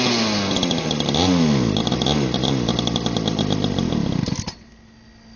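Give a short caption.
Small two-stroke weedwacker engine mounted in a homemade RC boat, running just after being pull-started.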